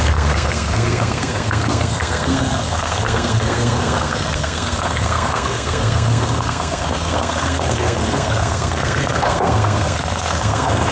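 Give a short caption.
A pot of curry liquid boiling hard, with a steady crackle of bubbles breaking over a low rumble.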